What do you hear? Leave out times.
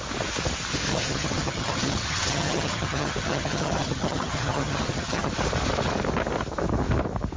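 Wind buffeting the microphone of a camera moving down a ski slope at speed, with skis hissing and scraping over soft spring snow.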